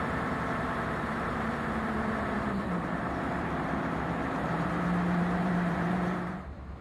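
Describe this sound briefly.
A mobile crane's diesel engine runs steadily, with a few sharp metal clanks.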